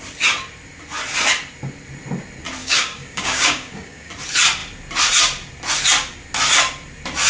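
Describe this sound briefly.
A hand tool rasping over wall filler in short, irregular strokes.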